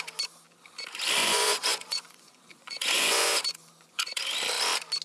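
Home sewing machine stitching a seam, running in two short bursts, about a second in and again about three seconds in; otherwise faint.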